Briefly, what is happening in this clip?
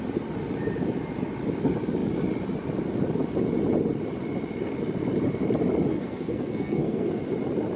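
Fishing boat's engine running steadily as it motors out of the harbour: a continuous low drone.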